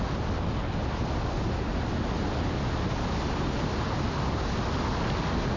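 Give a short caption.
Loud, steady wind rushing over the camera's microphone during a fast ski descent, mixed with the hiss of skis running over packed snow.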